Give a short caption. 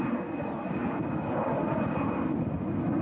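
Airbus A350-1000's Rolls-Royce Trent XWB-97 turbofans on short final and landing: a steady jet rumble with a faint, steady high whine over it.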